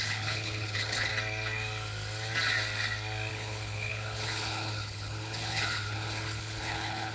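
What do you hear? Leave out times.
A small engine running, its pitch shifting up and down, with a steady low hum underneath.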